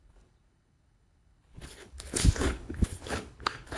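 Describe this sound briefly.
Thick glossy slime mixed with clay and glitter being stretched, squeezed and folded by hand: irregular clusters of sticky clicks and crackles as the slime pulls apart.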